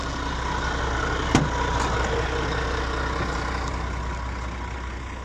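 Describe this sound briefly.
Scania R450 Euro 6 truck's 13-litre inline-six diesel idling steadily. It is heard first from outside beside the cab.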